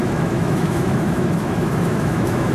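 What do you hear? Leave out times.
Steady airliner cabin noise in flight inside an Airbus A330-300, the low, even rush of engines and airflow around the fuselage.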